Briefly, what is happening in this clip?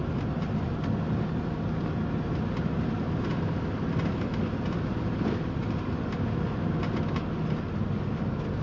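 Steady vehicle running noise: an even rumble with a constant low hum and a few faint clicks.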